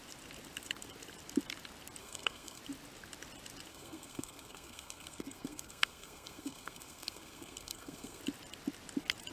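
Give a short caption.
Underwater reef sound recorded in the water: a low, steady hum with sharp clicks and pops at irregular intervals, a few of them much louder than the rest.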